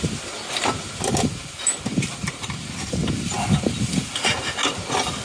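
Scattered clicks, knocks and rustling as an 18V cordless drill with a wire cup brush is handled and worked in among the engine-bay parts; the drill is not running.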